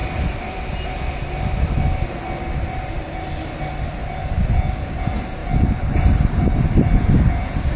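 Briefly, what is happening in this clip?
Japanese level-crossing warning bell ringing steadily while a Keihan 700-series train approaches, with gusty wind buffeting the microphone.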